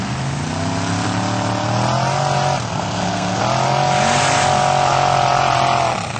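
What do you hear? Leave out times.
Lifted pickup trucks' engines revving hard under load as they churn through a mud bog, the pitch climbing and falling with the throttle.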